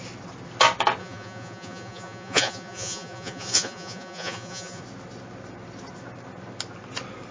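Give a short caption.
Pokémon trading cards being handled and laid on a playmat: scattered light taps and slides.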